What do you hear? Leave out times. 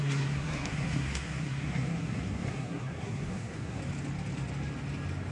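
Street traffic: a steady low hum of passing car and motorbike engines.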